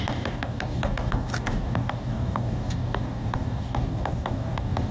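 Stylus tip tapping and ticking on a tablet screen as words are handwritten: a string of light, irregular clicks, thickest in the first second and a half.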